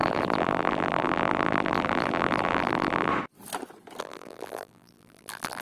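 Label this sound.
water spray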